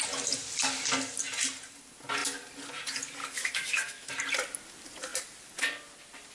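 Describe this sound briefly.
Hands being washed in a basin of water.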